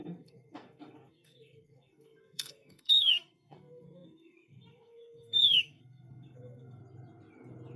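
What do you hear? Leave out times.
Female Javan grey-throated white-eye (opior jawa) giving short, sharp downward-slurred calls, six in all with long gaps between them. This is the female's call to a male, used as a lure to set males singing.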